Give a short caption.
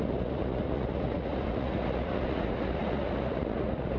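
Steady wind rush over the microphone of a camera fixed to a hang glider's wing in flight, loud and unbroken.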